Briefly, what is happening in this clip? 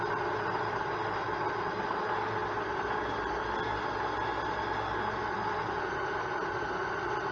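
Oster 12-speed blender with a food-processor bowl running, grinding chunks of raw fish into mince. A couple of light clicks come first.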